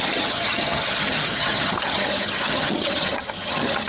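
Clockwork gear train of a wind-up toy dinosaur running as it walks across a wooden tabletop, a steady ratcheting buzz with a couple of sharper clicks about two and three and a half seconds in.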